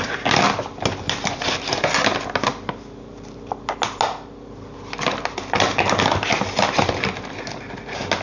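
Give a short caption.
Plastic protein-powder pouch crinkling and rustling as it is handled, with sharp clicks and knocks among the rustles.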